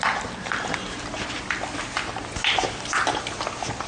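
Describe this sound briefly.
Two dogs eating from bowls on the floor.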